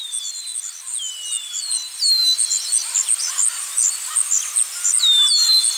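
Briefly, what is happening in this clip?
Outdoor nature ambience: a steady, high, pulsing insect trill like crickets.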